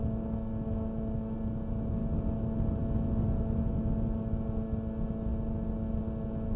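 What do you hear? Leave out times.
Wind buffeting the microphone of a camera flying on a kite, a constant low rumble, with a steady hum held at one pitch throughout.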